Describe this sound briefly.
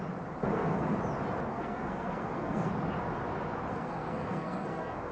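Outdoor ambience.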